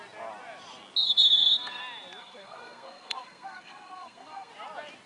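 Referee's whistle blowing one short, high-pitched blast about a second in, broken by a brief gap, signalling the play dead. Faint voices of onlookers talk underneath.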